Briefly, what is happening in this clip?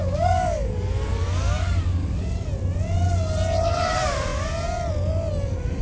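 LitisRC Cicada 180 4-inch racing quadcopter's brushless motors whining in flight, the pitch rising and falling constantly with throttle, over a steady low hum.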